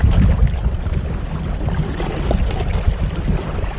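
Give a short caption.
Wind buffeting the microphone, an uneven low rumble with a rustling crackle over it.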